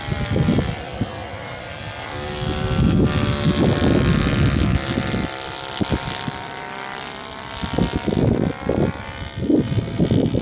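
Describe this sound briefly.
Thunder Tiger 130 four-stroke glow engine of a radio-controlled Stuka model flying overhead: a steady, distant drone whose pitch drifts slowly as the plane moves.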